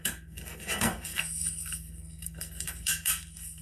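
Plastic front cover of an Allen-Bradley C16 contactor being pried loose with a small screwdriver: a scatter of sharp plastic clicks and snaps, the loudest about a second in and a quick cluster near the end.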